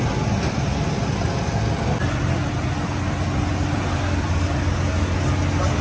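Steady roadside traffic noise, with a low steady hum joining about two seconds in.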